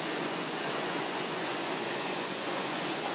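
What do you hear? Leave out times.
Water gushing from a broken pipe, cascading steadily onto the subway platform edge and tracks.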